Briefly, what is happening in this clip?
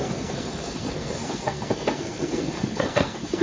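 Konark Express passenger train running, heard from inside the coach: a steady rushing rumble with wheels clattering over rail joints.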